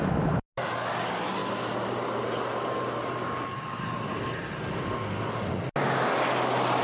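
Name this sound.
car engine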